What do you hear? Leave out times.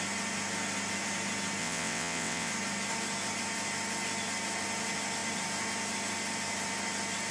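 Small metal-turning lathe running at a steady speed, a constant hum with a steady high whine, while a bronze part is turned in its chuck.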